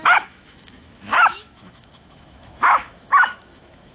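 A dog barking: four short barks, the last two close together.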